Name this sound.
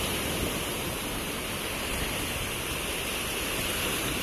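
ocean waves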